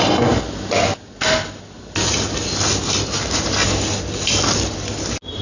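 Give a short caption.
Kitchen handling sounds: scattered clinks and knocks of steel utensils and cookware.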